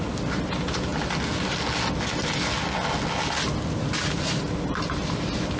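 Unpacking noises: paper stuffing and packaging rustling and crackling as a shoe is pulled from its cardboard box, loudest in bursts through the middle, with a short sharp click about five seconds in.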